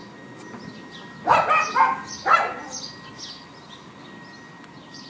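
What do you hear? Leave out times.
A dog yapping repeatedly.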